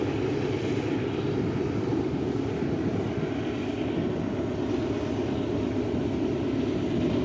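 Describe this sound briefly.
Union Pacific freight train passing close by: diesel locomotives running with a steady engine drone.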